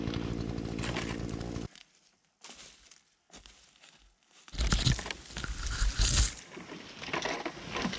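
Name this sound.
brush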